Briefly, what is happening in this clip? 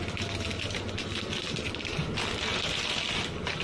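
Plastic Maggi instant-noodle packet crinkling and crackling as it is handled, in uneven bursts.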